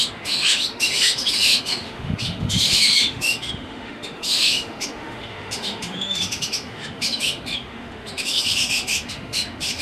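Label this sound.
parrot chick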